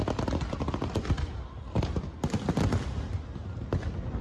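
Fireworks display: a dense, rapid run of bangs and pops, loudest in a cluster a little past halfway.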